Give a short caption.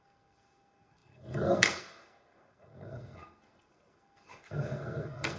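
A black Great Dane vocalizing at another dog over a bone in a string of separate bursts: low, drawn-out 'talking' sounds and a few short sharp barks, with gaps between them.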